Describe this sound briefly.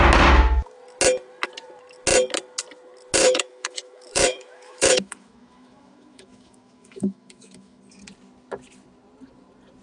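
Hammer tapping a centre punch into a steel block: a loud knock.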